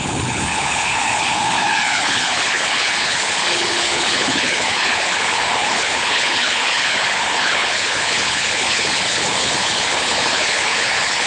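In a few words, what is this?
passenger train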